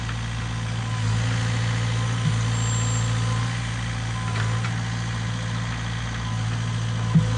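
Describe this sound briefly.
Sany SY50U mini excavator's diesel engine running steadily.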